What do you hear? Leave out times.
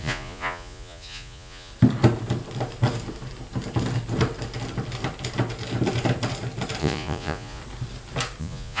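Screwdriver driving screws back into the drum cross-piece hub of a top-loading washing machine: irregular small metal clicks and scrapes.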